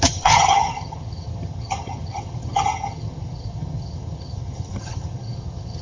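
Slingshot shot: a sharp snap of the latex bands on release, then about a quarter second later a steel ball strikes the tin can target with a loud metallic clang that rings briefly. Two fainter metallic knocks follow about one and a half and two and a half seconds in, over crickets chirping in steady pulses.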